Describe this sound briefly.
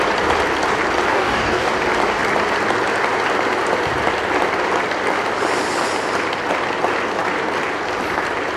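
A hall full of members of parliament applauding steadily, many hands clapping together with no voices over it.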